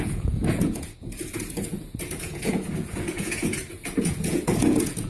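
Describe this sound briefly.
A chihuahua and a cat scampering and tussling on a parquet floor.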